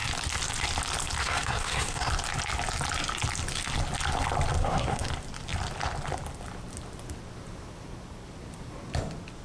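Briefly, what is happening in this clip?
A wire whisk beating cream cheese and gelatin in a glass bowl.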